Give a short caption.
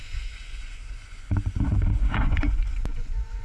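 Wind buffeting an action camera's microphone on a selfie pole as a skier glides down a packed-snow slope, with the skis hissing over the snow.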